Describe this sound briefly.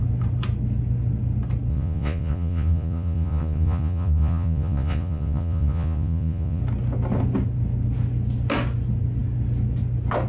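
Light clicks and knocks of hard plastic as jerry-can holder brackets are handled and lifted off a snowmobile tunnel, over a steady low hum.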